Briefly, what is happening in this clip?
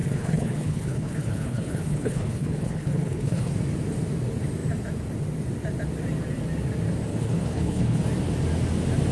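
Steady low rumble of distant road traffic.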